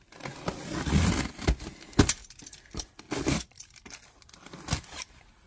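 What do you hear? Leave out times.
A box being torn open and its contents handled: irregular tearing and crinkling of packaging with scattered sharp knocks and clicks.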